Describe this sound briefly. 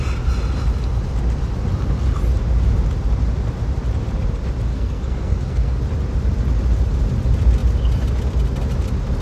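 Steady low rumble of a moving passenger train car heard from inside, the wheels rolling on the rails.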